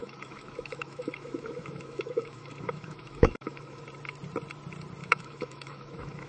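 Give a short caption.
Underwater ambience picked up by a camera in a dive housing: a steady low hum, broken by three sharp knocks spread through it.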